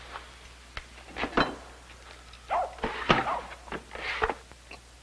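A dog barking in a series of separate barks, about one every second.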